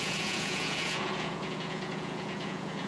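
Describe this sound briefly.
Sawmill's large circular head saw and its machinery running with a steady hum.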